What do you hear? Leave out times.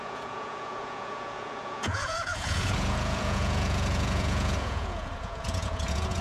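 The Honda gas engine on a walk-behind trencher is started with its key.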